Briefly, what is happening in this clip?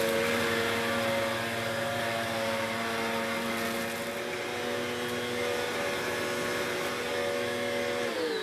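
Hoover Purepower bagged upright vacuum cleaner running on a tiled hard floor: a steady motor whine, with the brush roll scratching and scraping on the tiles and grit rattling up the nozzle.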